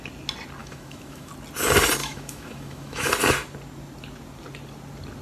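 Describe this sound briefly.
A person eating noodles from a ceramic bowl with chopsticks, close to the microphone.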